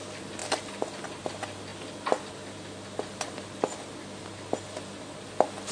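A low steady hum with faint, irregular small ticks and clicks, about two a second, a few slightly louder near the end.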